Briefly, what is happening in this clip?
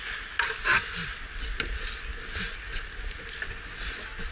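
Racing kayak paddled across flat river water, with light paddle splashes.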